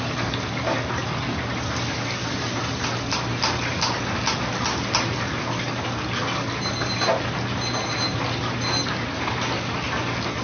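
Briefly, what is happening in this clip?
Chicken karaage deep-frying in a commercial fryer: the hot oil sizzles and crackles steadily over a low steady hum.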